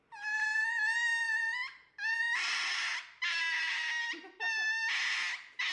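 Small dog screaming as it is given an injection: a run of about five loud, high-pitched cries of roughly a second each, one after another with brief breaks.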